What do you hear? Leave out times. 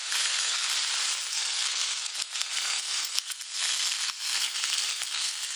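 Beef steak sizzling hard in a Nanbu cast iron skillet.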